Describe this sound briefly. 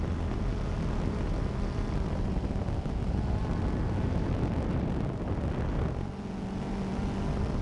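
Motor of the flying camera platform running steadily at a near-constant pitch, mixed with wind rushing over the microphone.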